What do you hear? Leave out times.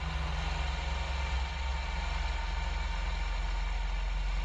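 Motorcycle engine running steadily at cruising speed, its hum holding an even pitch, under a steady rushing noise of road and wind.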